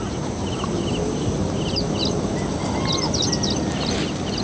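Small birds chirping faintly over quiet open-air background: a short double chirp repeats about twice a second, with a quick flurry of higher chirps about three seconds in.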